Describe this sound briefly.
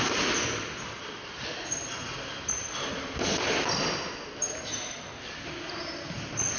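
Boxing gloves punching focus mitts: irregular sharp smacks, several in quick pairs, echoing in a large hall, with short high squeaks of shoes on the floor between them.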